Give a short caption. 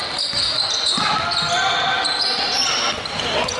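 A basketball being dribbled on a hardwood gym floor during a game, with players' and spectators' indistinct shouts and chatter throughout.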